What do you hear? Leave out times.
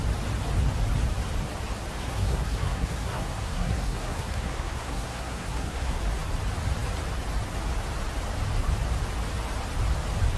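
Steady rain hissing.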